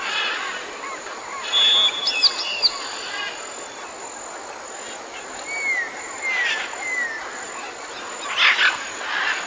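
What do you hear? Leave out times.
Tropical jungle birds calling over a steady background hiss: scattered whistles and calls from several birds.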